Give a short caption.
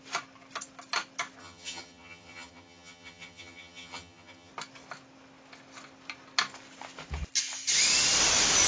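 Clicks and knocks of hydraulic hose couplings being fitted by hand.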